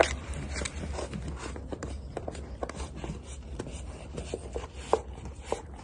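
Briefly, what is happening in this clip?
Small dog licking whipped cream from a paper cup.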